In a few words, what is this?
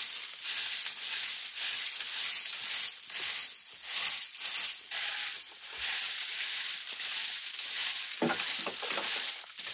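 scraping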